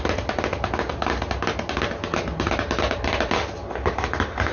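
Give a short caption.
Long fingernails tapping quickly and unevenly on a small cardboard skincare box, a dense run of light clicks.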